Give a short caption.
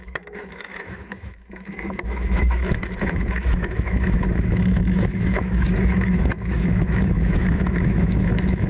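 Mountain bike riding down a rough dirt and rock trail: a steady rumble and rattle of tyres and frame, with wind buffeting the bike-mounted camera's microphone.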